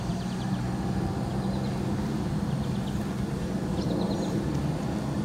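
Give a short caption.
Four-wheeler (ATV) engine running steadily at a distance, a faint low hum.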